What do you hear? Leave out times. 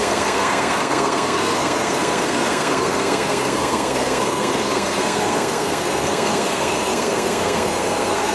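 Aircraft turbine engines idling.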